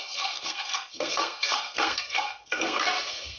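A metal spoon stirring and scraping dried corn kernels in hot oil around the bottom of a pressure cooker, with repeated strokes and sharp clicks as the spoon and kernels hit the pot. The kernels are being stirred on medium flame until they start to pop.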